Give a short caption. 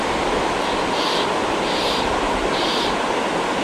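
Steady rush of a salmon river's flowing water, running high after rain.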